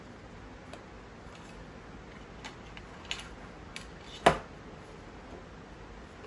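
Handling clicks from a portable jump starter and its battery clamp cables: a few light plastic clicks, then one sharp clack about four seconds in.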